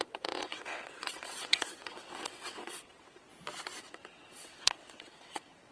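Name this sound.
camera handling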